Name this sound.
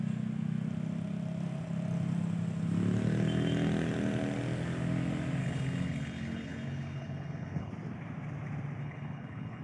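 truck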